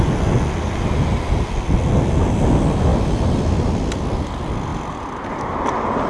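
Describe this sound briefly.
Wind buffeting the microphone of a handlebar-mounted action camera, with tyre rumble, as a Specialized Demo downhill mountain bike rolls down a paved street.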